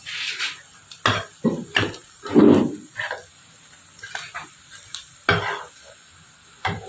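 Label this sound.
kitchenware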